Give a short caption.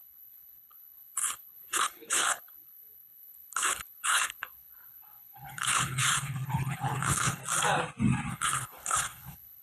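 A kitchen knife cutting through crisp green beans on a wooden chopping board.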